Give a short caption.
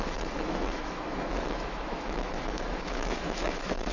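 Steady rushing road and wind noise inside a moving Chevrolet Cobalt sedan.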